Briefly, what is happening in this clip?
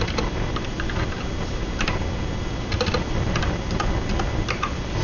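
Computer keyboard being typed on: faint, scattered key clicks, some single and some in quick clusters of two or three.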